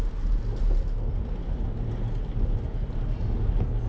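Wind buffeting the microphone of a GoPro on a moving bicycle: a steady low rumble whose loudness keeps rising and falling unevenly.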